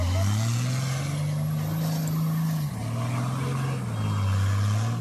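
Off-road competition four-wheel-drive truck's engine revving hard under load: the pitch climbs over the first second, holds high, drops back about halfway through and sags further near the end.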